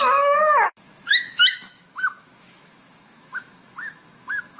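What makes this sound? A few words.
dog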